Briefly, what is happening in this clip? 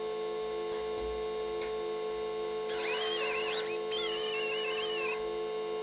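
Handheld pneumatic air tool on an air hose, run faintly in short trigger bursts: a whine that wavers in pitch, with air hiss.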